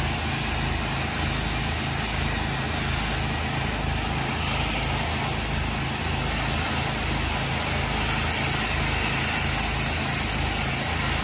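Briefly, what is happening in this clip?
Engine of a power-washing rig running steadily, with an even, regular low throb.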